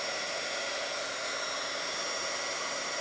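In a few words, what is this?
heat gun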